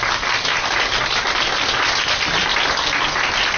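Applause from a roomful of people: many hands clapping together, breaking out at once and keeping up thickly.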